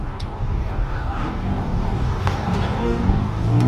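Street traffic with a low engine rumble; about three seconds in, a passing car's engine note grows louder as it comes closer.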